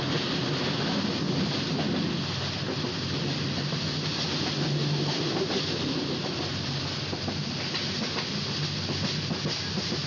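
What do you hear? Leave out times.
Passenger train running fast, heard from inside a carriage at an open window: the steady rumble and running noise of the wheels on the track.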